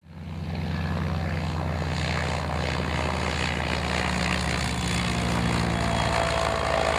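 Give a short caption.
The propeller of the e-Genius battery-electric aircraft, driven by its electric motor, running steadily during takeoff.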